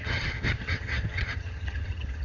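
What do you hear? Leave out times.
Water sloshing and splashing against a dive boat's stern, with a heavy, uneven low rumble of wind on the microphone and scattered knocks.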